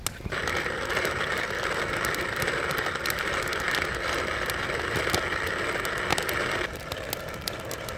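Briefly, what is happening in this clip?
Kalita hand-cranked coffee mill grinding coffee beans. Scattered sharp cracks and crackles come first.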